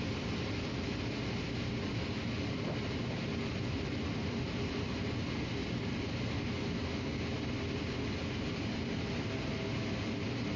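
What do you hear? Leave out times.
Steady loud drone of a car ferry's engines and machinery heard from the open upper deck, an even rumble with a couple of faint steady tones running through it.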